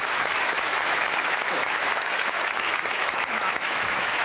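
A large audience applauding, a dense, steady clapping.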